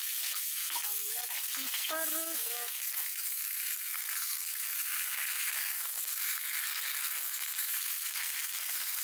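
Sliced pointed gourd (parwal) sizzling as it fries in hot oil in a kadhai, a steady frying hiss.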